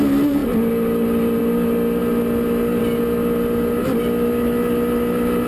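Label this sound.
car engine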